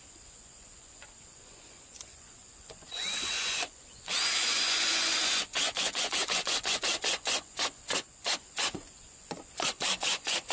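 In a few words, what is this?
cordless drill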